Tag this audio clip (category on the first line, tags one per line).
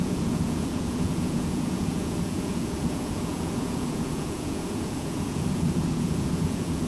Soundscapes > Nature
weather-data
artistic-intervention
field-recording
modified-soundscape
Dendrophone
raspberry-pi
soundscape
natural-soundscape
alice-holt-forest
nature
phenological-recording
data-to-sound
sound-installation